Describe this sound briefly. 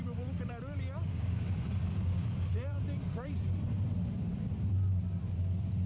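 Supercharged V8 of a 1957 Chevrolet sedan rumbling steadily as it drives past in slow street traffic, with voices of people around.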